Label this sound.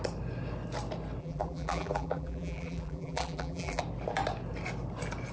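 clicks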